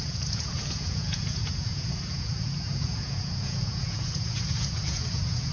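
Forest insects droning on one steady high note, over a low steady rumble, with a few faint scattered clicks.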